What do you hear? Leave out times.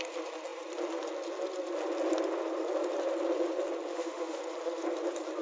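Many wasps buzzing inside a plastic bottle trap, picked up by a contact microphone clipped to the trap: a dense, steady drone with a few faint ticks.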